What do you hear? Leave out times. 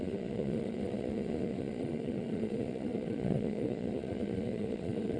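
Go-kart running at speed, heard from on board.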